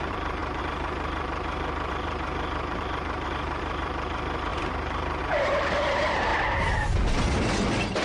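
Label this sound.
tractor engine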